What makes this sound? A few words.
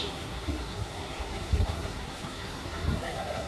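train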